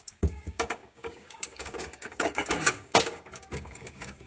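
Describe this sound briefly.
Quarter-inch socket wrench backing out the screws that hold a refrigerator's plastic fresh food compartment.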